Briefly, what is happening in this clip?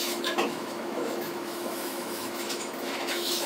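Paper towel rubbing finish onto a wooden bowl spinning on a wood lathe: an uneven scuffing hiss that rises and falls, over the lathe's faint steady hum.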